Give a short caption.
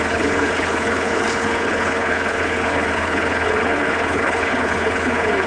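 Wood lathe motor running at a steady speed, an even hum, while a cloth is held against the spinning wooden candlestick to apply finish.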